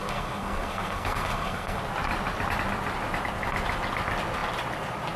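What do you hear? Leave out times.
HO-scale Roco model train running on Geoline track, its wheels giving faint, irregular clicks over rail joints and points.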